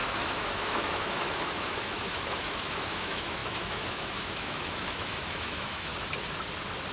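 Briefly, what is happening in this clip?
Steady rain falling, an even hiss with scattered drops tapping close by.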